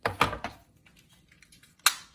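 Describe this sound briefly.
Raw spiny lobster tail shell cracking and snapping as it is split in half and peeled away from the meat by hand, a run of irregular sharp cracks with softer crackling between them.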